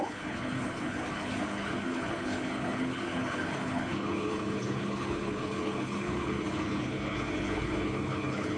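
AGARO Royal 1000 W stand mixer running: its motor hums steadily at a constant pitch as the dough hook turns through dry wheat flour in the stainless steel bowl.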